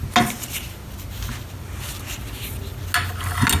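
Small steel action parts clicking against the brass frame of an 1866-pattern lever-action rifle as they are handled and fitted: one click about a third of a second in, then a sharp click a little after three seconds and a few quick ones just before the end.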